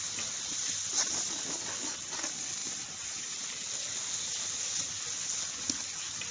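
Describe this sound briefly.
Chopped tomatoes frying in mustard oil in a steel kadhai, a steady sizzle as the tomato masala base is cooked down. A steel ladle stirs it, with a few sharp clicks.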